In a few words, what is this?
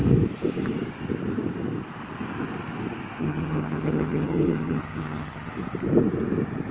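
wind noise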